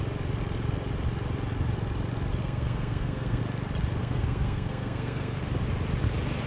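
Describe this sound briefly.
Motorcycle being ridden along, its engine and the road noise making a steady drone.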